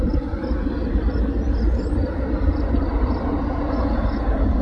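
Distant freight train led by a GE ES44DC diesel locomotive approaching, a steady low rumble. Faint high chirps repeat over it, about two a second.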